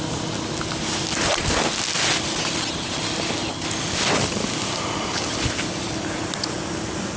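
A seven iron striking a golf ball on a full approach swing: one sharp click about one and a half seconds in, then a softer short sound a few seconds later over faint open-air background noise.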